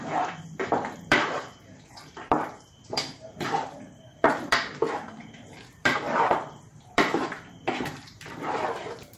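A spoon stirring a thick, wet curry of rabbit meat and mashed tapioca in a non-stick pot: repeated scraping, squelching strokes, about two a second.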